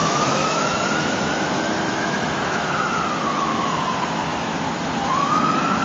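Emergency vehicle siren wailing at a distance: one slow rise and fall in pitch, starting its next rise about five seconds in, over the steady hum of passing traffic.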